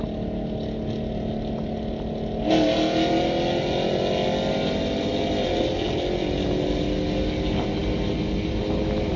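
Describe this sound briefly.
Hemi V8 engines of muscle cars in a highway roll race: a steady cruising drone.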